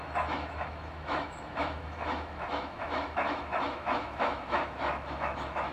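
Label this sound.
model train sound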